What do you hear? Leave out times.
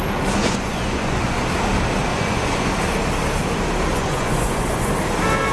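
Steady rumble of a Hong Kong double-decker electric tram running along its tracks, heard from on board.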